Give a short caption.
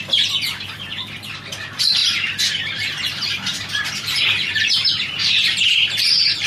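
A group of budgerigars chattering noisily: a dense, continuous stream of short warbling chirps.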